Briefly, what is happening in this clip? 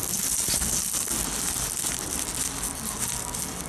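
Shiny flat tape yarn crinkling and rustling as it is pulled through stitches with a crochet hook during single crochet: quiet, irregular little crackles and rustles.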